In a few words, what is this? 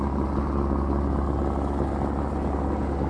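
boat engine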